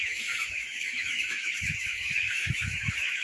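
Continuous high-pitched peeping of a large flock of young broiler chicks, with a few soft low thumps about one and a half to two and a half seconds in.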